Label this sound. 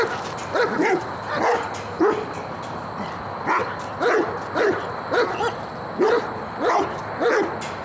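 dog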